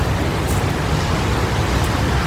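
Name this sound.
street noise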